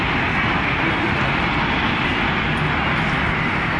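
Steady outdoor background noise of a city spread out below: a continuous even rumble and hiss of distant traffic, with no distinct events.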